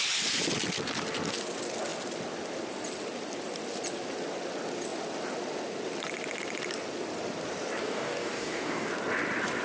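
Shelled corn pouring out of a sack onto dry leaf litter, a loud hiss of kernels that stops after about a second and a half. It is followed by quieter rustling of dry leaves underfoot, with a few faint clicks and a short fast rattle a little after the middle.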